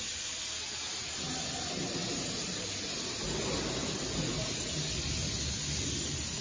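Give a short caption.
Steady, high hiss of workshop background noise.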